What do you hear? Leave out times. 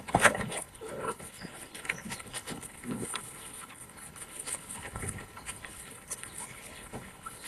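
Puppies playing around a stack of wooden planks.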